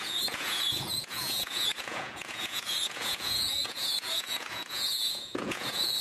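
A fireworks cake of thousands of tiny whistling rockets (babypijltjes) firing in rapid succession: a continuous high, wavering whistle packed with quick pops and crackles.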